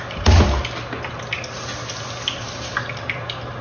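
A kitchen tap runs in a steady rush of water. A single heavy thump comes just under half a second in, and a few light clicks follow.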